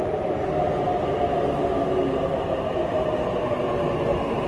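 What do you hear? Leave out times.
Double-deck electric suburban train pulling into a station platform and slowing. Its motor whine falls steadily in pitch over the rumble of the wheels, loudest as the cars pass close by.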